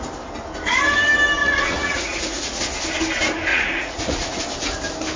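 A cat meowing: one drawn-out meow about a second in, lasting about a second, with its pitch rising slightly and then falling.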